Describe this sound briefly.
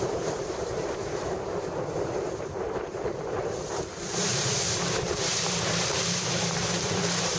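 Wind buffeting the microphone over rushing water from a boat under way, surging and easing in level, with a faint low hum underneath.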